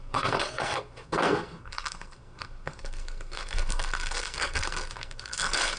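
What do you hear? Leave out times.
Plastic shrink wrap on a trading card box being torn and crinkled off in irregular bursts.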